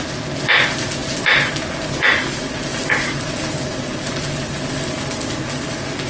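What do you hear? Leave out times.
Kitchen knife slicing kiwi fruit on a wooden cutting board.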